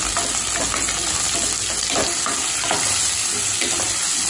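Sliced onions sizzling in hot oil in a kadai, freshly added to tempered fennel, cumin and curry leaves and stirred with a wooden spatula. The spatula scrapes and clicks against the pan now and then.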